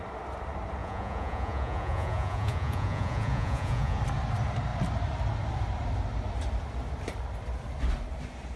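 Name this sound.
vehicle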